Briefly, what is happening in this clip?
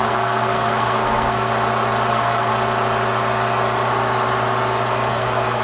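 Bridgeport milling machine running steadily with an even hum while its spindle turns a boring bar with a high-speed steel bit, cutting out the plastic core of a Scotch-Brite deburring wheel to enlarge its bore.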